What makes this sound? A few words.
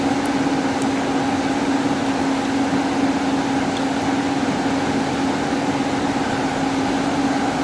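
machine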